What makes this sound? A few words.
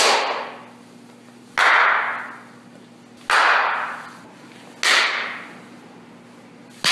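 clapping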